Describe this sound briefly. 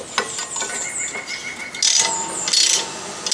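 Hand tools and metal bike parts being worked during reassembly: light scattered clicks and ticks.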